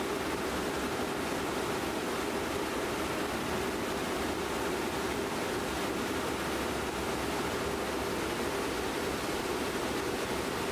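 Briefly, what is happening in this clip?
Loud, steady rush of wind and engine drone inside an aircraft in cruise flight with its rear ramp door open, a constant hum running under the wind noise.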